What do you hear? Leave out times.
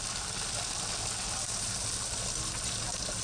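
Oil sizzling steadily on a flat-top griddle where a burger patty, a sausage and an egg are frying.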